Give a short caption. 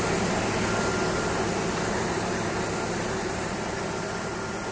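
New Holland CR8.90 combine harvester running steadily while cutting wheat, a continuous low mechanical drone with light regular ticks.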